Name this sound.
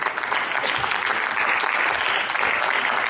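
applause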